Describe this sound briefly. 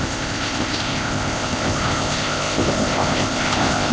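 Heavy dump trucks driving past one after the other, a low engine rumble with the hiss of tyres through muddy standing water.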